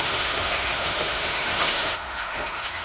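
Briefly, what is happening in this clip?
Yam sticks deep-frying in hot oil: a steady sizzle of bubbling oil.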